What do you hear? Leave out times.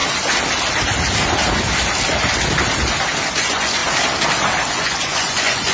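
Hailstorm: hail and heavy rain pelting down in a steady, dense hiss.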